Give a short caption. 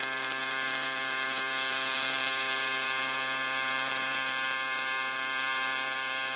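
AC TIG welding arc on a cast-aluminium cylinder head, a steady, even buzz with a hiss over it.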